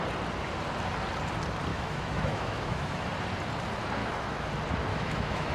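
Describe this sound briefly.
Boulder fountain: water welling up from the top of a large rock and running down its sides into the wet basin around it, a steady splashing rush, with a low rumble of wind on the microphone underneath.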